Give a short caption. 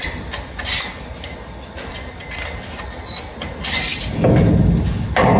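Steel suspension parts handled and fitted together by hand.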